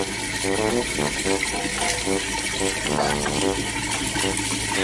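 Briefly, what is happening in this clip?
Water running from an outdoor wall tap in a thin stream, under a voice that holds notes and moves in steps like a tune.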